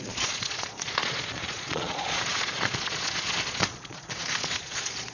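Black plastic courier bag crinkling and rustling as it is handled and opened, with many sharp crackles.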